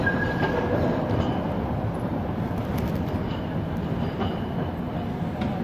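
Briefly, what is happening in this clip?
Tram running on street tracks: a steady low rumble with faint thin whines coming and going.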